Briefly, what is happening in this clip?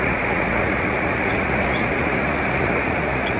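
Steady rush of flowing river water close to the microphone, with two stretches of brighter hiss.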